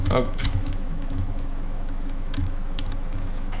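Computer keyboard keys clicking in a few irregular, scattered keystrokes, as shortcuts are pressed while working in 3D software, over a low steady hum.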